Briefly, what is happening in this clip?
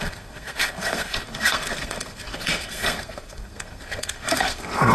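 Sharp plastic clicks, taps and handling rustle as a GoPro Wi-Fi remote and camera are worked loose from their plastic mounts in the cardboard packaging.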